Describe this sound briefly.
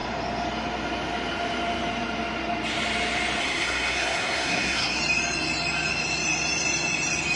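A freight train of tank wagons rolls steadily past.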